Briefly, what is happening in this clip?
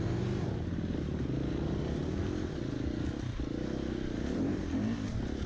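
Husqvarna FE 250 four-stroke single-cylinder enduro engine under load on a rocky climb, revs rising and falling with the throttle.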